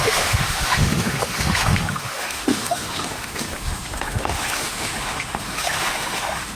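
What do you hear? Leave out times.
Hands kneading and squeezing wet fishing groundbait in a plastic bucket of water: irregular wet squishing and sloshing, with a few small sharp clicks.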